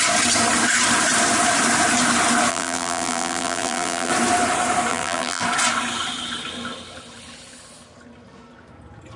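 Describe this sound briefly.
Sensor-operated flushometer toilet flushing.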